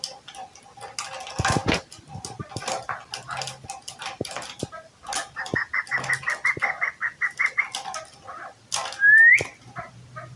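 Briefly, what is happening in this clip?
Female chukar partridge calling from a cage: soft clucks and clicks.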